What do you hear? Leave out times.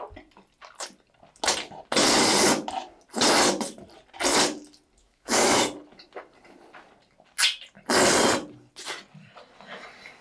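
A person slurping jjajangmyeon (noodles in black-bean sauce) through the lips in about six loud, airy slurps.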